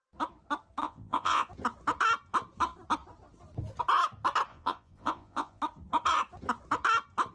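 Chicken clucking: a run of short clucks, several a second, with louder, drawn-out calls every second or two.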